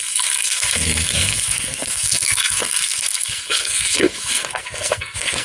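Fertilizer solution poured from a plastic bucket onto the potting medium of a potted water apple tree, splashing and soaking in, with one short sharp knock about three and a half seconds in.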